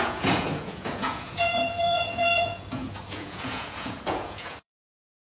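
A horn sounding: one pitched tone lasting about a second, broken into three short pulses, among knocks and clatter.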